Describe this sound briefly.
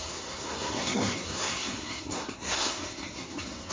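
Irregular clinks and knocks of hard household items being handled and set down, a dozen or so scattered sharp strikes over a low steady background.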